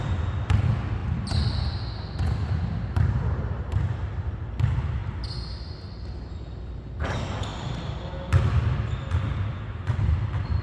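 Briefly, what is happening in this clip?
A basketball bouncing and being dribbled on a hardwood gym floor, irregular thumps, with a few short high squeaks from sneakers on the floor.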